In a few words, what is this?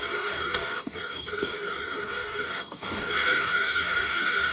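doorbell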